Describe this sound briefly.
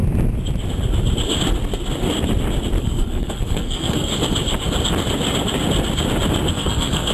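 Passenger train carriage running along the line, heard from an open window: a steady rumble of wheels on rails.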